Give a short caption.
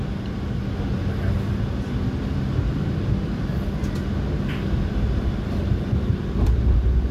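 TTC streetcar running along the street.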